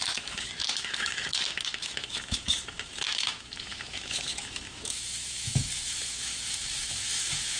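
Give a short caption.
Bacon, eggs and sausages sizzling on a nonstick electric griddle: a steady frying hiss.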